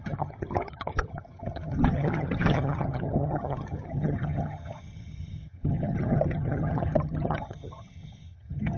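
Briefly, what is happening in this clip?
Scuba diver breathing through a regulator, heard underwater.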